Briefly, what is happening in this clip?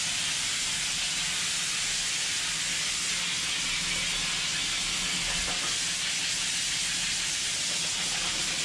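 High-pressure water lance spraying a steady, hissing jet of water onto the concrete benching and pipe inside a manhole, with the splash changing as the jet is moved over the surfaces.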